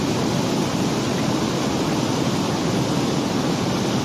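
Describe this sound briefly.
A mass of gravel and cobblestones sliding and pouring off a barge, making a steady, even rush of noise with no single knocks standing out.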